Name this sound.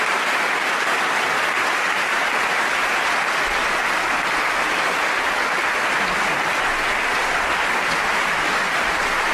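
applause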